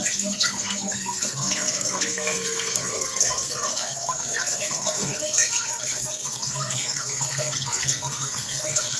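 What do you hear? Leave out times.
Water from an aquarium filter's outflow splashing and trickling steadily onto the surface of a turtle tank, with a low hum that comes and goes.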